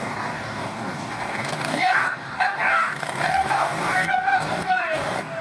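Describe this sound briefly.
Farm tractor's diesel engine at full power under load while pulling the weight sled.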